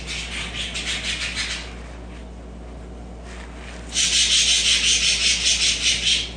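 A plastic plant pot scraping and rubbing on a speckled stone countertop as it is turned by hand, in two spells of quick gritty strokes, about four a second; the second spell, past the middle, is louder.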